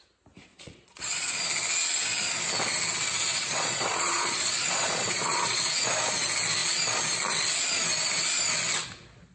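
Cordless drill spinning a wire brush against the steel plate of a mini bike torque converter, scrubbing it clean. It starts about a second in, runs steadily with a high motor whine that wavers slightly, and stops a little before the end.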